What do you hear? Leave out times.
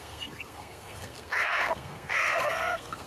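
Meerkat pups giving short squealing calls as they wrestle.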